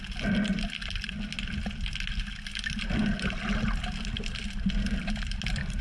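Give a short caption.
Underwater sound heard through a submerged camera.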